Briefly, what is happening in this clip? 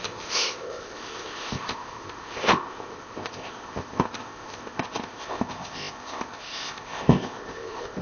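Sheet of white paper being handled and folded: scattered crinkles and rustles with a few sharp crease snaps.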